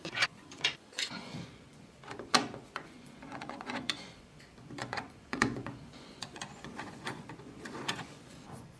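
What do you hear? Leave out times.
3D-printed plastic toy log pieces clicking and knocking against each other and the table as they are snapped together by hand, in many irregular sharp clacks.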